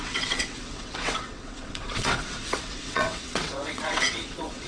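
Cooked crabs being laid into a metal pan of simmering coconut milk and pushed about with a wooden spoon: irregular sharp clacks of shell and spoon against the pan, about eight of them, over a faint sizzle.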